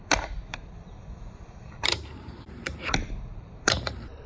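Fingerboard clacking against a metal table: a string of sharp, irregular clicks and knocks, about eight in all, some louder than others.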